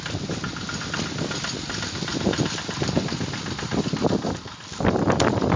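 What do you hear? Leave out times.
Single-cylinder diesel engine of a two-wheel walking tractor running with an even, fast beat as it plows a flooded rice paddy.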